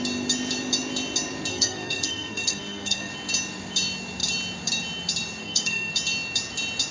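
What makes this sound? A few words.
level crossing bell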